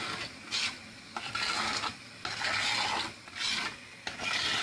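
Metal spoon stirring thickening milk kissel in a stainless steel pot, scraping along the bottom in repeated strokes to keep the starch from sticking and burning.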